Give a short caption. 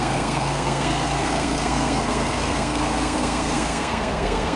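Gas engine of a LumberMate 2000 portable band sawmill running under load as its band blade cuts lengthwise through a white oak log. The engine note shifts a few times as the load changes.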